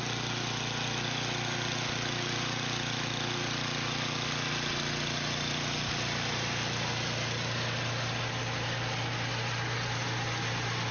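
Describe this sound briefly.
Craftsman 29-inch snowblower's 9 hp Tecumseh Snow King single-cylinder engine running steadily, holding its speed without surging after its carburetor pilot jet was cleared.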